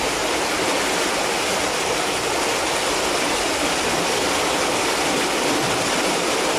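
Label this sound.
water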